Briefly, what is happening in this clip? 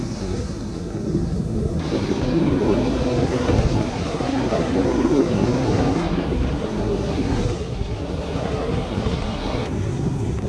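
Ocean surf washing and breaking around the wader, with wind buffeting the microphone.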